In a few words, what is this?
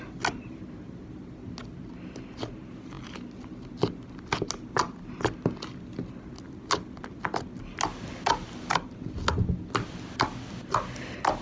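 slime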